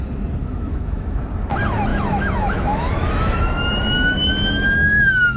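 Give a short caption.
Police car siren wailing, heard from inside a moving car over steady road noise.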